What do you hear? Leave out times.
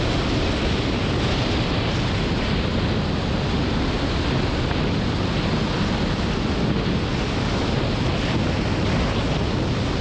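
Steady rush of wind across a hood-mounted camera's microphone, mixed with road and tyre noise from a Honda S2000 driving at an even road speed. No engine revving stands out.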